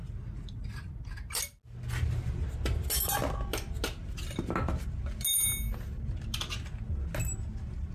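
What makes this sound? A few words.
pin punch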